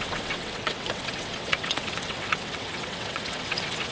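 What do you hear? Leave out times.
Rain falling, with scattered drops ticking close to the microphone over a steady hiss.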